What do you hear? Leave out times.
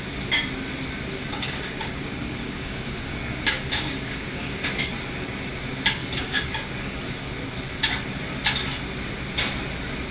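Metal tongs clinking and tapping against a sauté pan in irregular sharp strikes, about a dozen, over a steady background hum.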